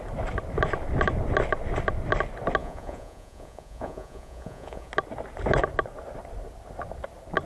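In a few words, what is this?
footsteps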